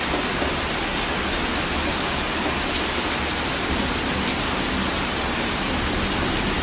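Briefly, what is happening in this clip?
Heavy rain falling steadily.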